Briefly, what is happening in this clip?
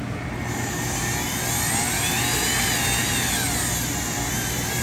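Cuisinart stand mixer running, its flat beater churning thick choux pastry dough to work in a freshly added egg: a steady motor whine with a regular beat.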